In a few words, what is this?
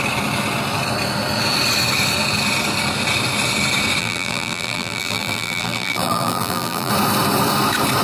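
gas torch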